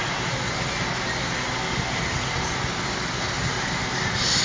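Steady background hum and hiss, with a brief higher hiss about four and a half seconds in.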